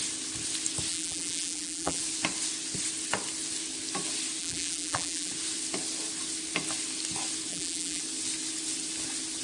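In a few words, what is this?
frying pan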